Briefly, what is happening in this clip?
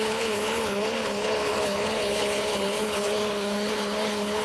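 Dodge Ram pickup's Cummins diesel engine pulling under full load against a weight sled.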